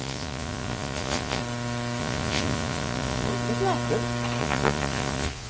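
Steady electrical mains hum in the recording, a low buzz with a stack of even overtones, that cuts off suddenly near the end.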